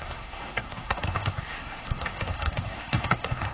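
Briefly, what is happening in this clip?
Typing on a computer keyboard: irregular bursts of keystrokes with short pauses between them, over a steady low hum.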